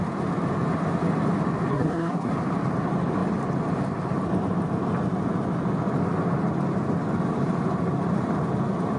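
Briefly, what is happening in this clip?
Car driving at speed, heard from inside the cabin: a steady mix of engine and tyre noise on the road.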